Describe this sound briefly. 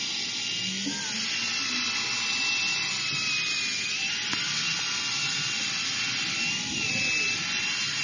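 Cordless machine polisher running on a plastic headlight lens with swirl-remover compound: a steady motor whirr with a high whine that wavers in pitch.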